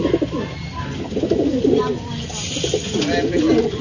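Racing pigeons cooing at the loft, several low, wavering coos overlapping.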